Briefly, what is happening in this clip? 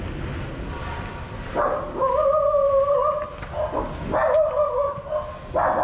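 A dog barking and yelping repeatedly.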